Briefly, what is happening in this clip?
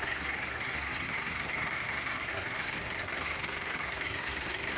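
Daihatsu Rocky F75's diesel engine idling with a knocking diesel clatter, its oil filler cap off for a blow-by check.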